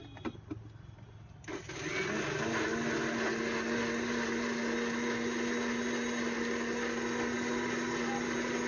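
Small electric mixer-grinder blending a pink fruit drink in its plastic jar: the motor switches on about one and a half seconds in, its pitch rising briefly as it comes up to speed, then runs steadily. A couple of short knocks come just before it starts.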